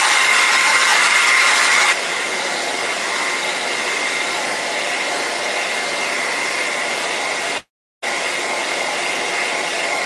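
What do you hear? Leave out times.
Handheld hair dryer blowing steadily to dry freshly brushed acrylic paint, with a faint steady whine in its rush of air.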